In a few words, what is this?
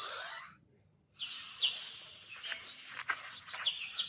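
bird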